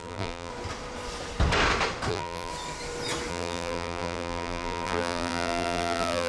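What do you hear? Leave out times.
Forklift at work.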